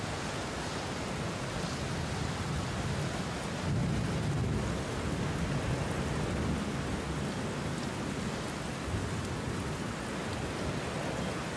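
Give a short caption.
Steady rain falling with low rolls of thunder.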